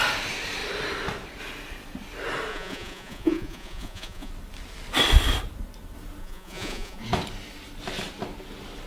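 A woman's soft breathy whispering and breathing, with one louder puff of breath about five seconds in.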